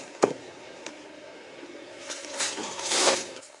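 A hiking backpack being handled and swung on: a sharp knock about half a second in, then a rustling swish of fabric and straps near three seconds.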